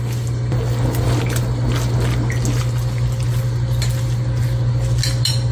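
Wet pancake batter of bean sprouts, chives, egg and frying flour being stirred in a glass mixing bowl: soft wet squishing with small clicks, and two sharper clinks against the bowl about four and a half seconds in, over a steady low hum.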